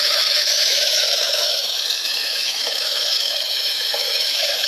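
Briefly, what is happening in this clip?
Homemade belt-driven machine with a large spinning wheel running, a steady whirring rush.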